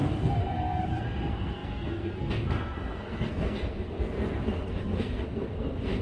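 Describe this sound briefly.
Keikyu 1500-series train with a Toyo IGBT VVVF inverter, heard from inside the car while accelerating.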